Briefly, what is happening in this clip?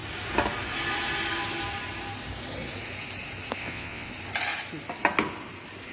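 Caramelised butter, sugar and orange sauce sizzling around crêpes in a frying pan, the sizzle slowly dying down. A few sharp clicks and knocks of metal on the pan come through it.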